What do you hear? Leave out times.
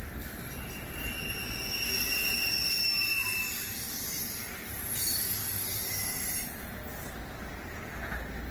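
Double-stack intermodal freight train rolling past: a steady rumble of steel wheels on the rails, with brief high-pitched wheel squeals coming and going several times.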